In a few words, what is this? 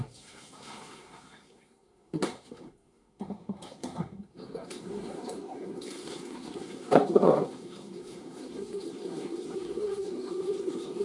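water tap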